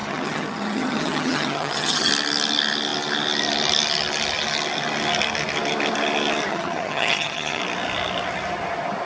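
Jet engines of a Boeing 777-300ER (GE90s) during the landing rollout: a steady, heavy rush with low hum. A high whine builds about two seconds in and eases off by about seven seconds, as reverse thrust is applied.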